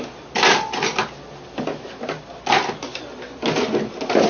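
A series of irregular knocks and clatters of household items being handled and set down, the loudest about half a second in.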